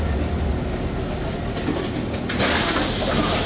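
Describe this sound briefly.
Running noise inside a light-metro car moving underground: a steady low rumble with a faint steady hum.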